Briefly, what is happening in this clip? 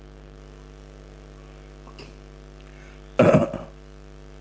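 Steady electrical mains hum.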